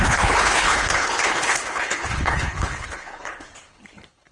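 Audience applauding, the clapping dying away after about three seconds.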